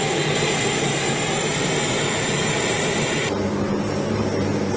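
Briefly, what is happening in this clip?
Lockheed KC-130J Super Hercules turboprop engines running on the ground: a steady propeller drone with a high turbine whine.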